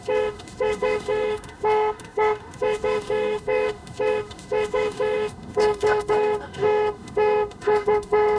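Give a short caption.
Car horns honking over and over in quick rhythmic groups of short two-note toots, as a wedding car procession does through the streets.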